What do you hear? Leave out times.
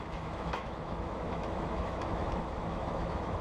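Volvo FMX 460's 13-litre diesel running under way through a broken, straight-through exhaust pipe, heard close to the stack, with road noise.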